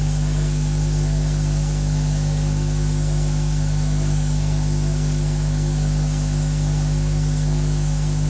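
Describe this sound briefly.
Steady electrical mains hum that never changes, the only sound on an otherwise empty soundtrack.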